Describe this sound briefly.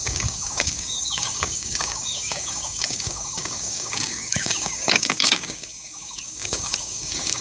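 Forest ambience: a steady high-pitched insect drone with short, falling bird calls.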